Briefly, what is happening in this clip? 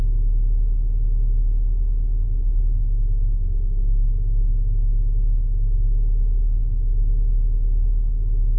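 Engine of a 1986–87 Ford Fiesta 1.1-litre hatchback idling steadily, heard from inside the cabin: an even low hum with a faint steady whine above it.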